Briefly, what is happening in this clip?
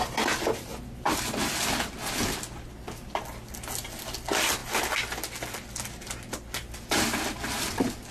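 Baseball card pack wrappers crinkling and tearing as packs are pulled from a 2018 Bowman Chrome hobby box, stacked and opened, with irregular rustles and a few sharp taps.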